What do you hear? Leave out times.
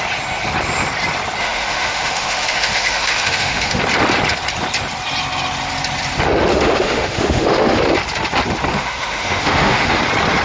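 Concrete mixer truck's diesel engine running steadily, with a few louder noisy swells.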